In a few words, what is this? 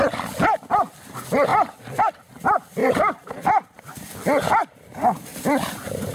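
dog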